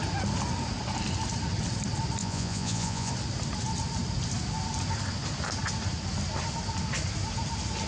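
Forest ambience: a steady low rumble and a faint high hiss, with a thin mid-pitched tone that comes and goes and a few sharp clicks near the end.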